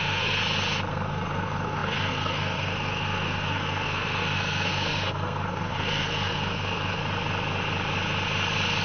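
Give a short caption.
Airbrush compressor running steadily while an airbrush sprays paint with a hiss.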